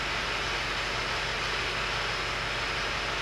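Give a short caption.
A machine running steadily: a loud, even noise with a low hum under it.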